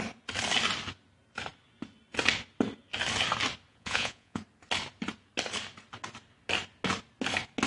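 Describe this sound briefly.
Plastic spoon stirring dry cake mix (flour, sugar and cocoa powder) in a plastic bowl.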